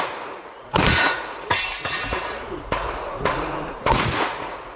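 Handgun shots at irregular intervals: one right at the start, another about a second later with a fainter crack soon after, and a third about four seconds in. Each shot trails off in a brief echo.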